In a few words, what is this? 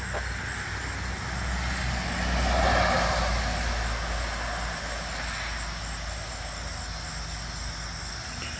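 car engine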